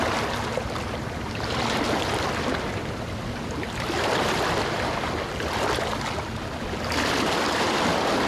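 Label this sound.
water waves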